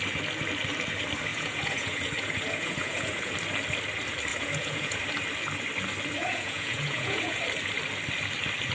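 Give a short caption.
Chicken masala curry simmering in a steel kadhai on a gas stove: a steady bubbling hiss.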